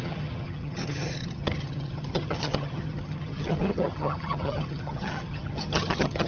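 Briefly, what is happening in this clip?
Yamaha jet ski engine running with a steady drone while under way, with water splashing against the hull and occasional knocks.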